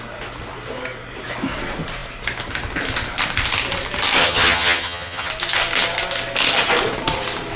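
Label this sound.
card pack wrapper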